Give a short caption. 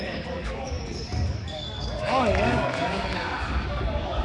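Game sound of an indoor basketball game: a basketball bouncing on the hardwood court, with voices from players and spectators.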